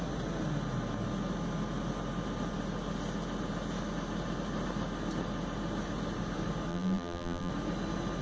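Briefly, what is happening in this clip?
MAN Lion's City Hybrid city bus driving, its hybrid electric drive whining over a steady road and engine rumble.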